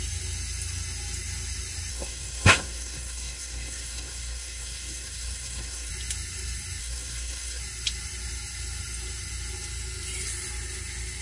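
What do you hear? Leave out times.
Water rushing and hissing out of a leaky garden hose while a shallow-well jet pump runs with a low, steady hum, as the pressure tank is drawn down to test whether the pump cycles.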